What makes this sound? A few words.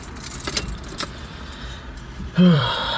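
sigh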